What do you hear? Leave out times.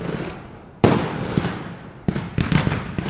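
Professional fireworks display.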